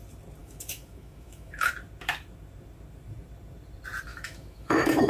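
Hen's eggs being cracked: a few sharp taps and cracks of eggshell, the loudest cluster near the end.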